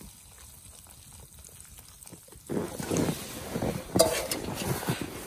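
Hot water pouring faintly from a kettle into a foam instant-noodle cup. About two and a half seconds in, much louder irregular crunching and handling noises start, with a sharp click partway through, as the kettle is lifted away and set down in the snow.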